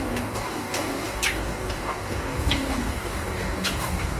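Close-miked chewing of crisp raw vegetables: sharp, irregular crunching clicks about once a second.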